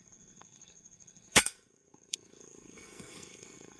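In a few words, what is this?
rifle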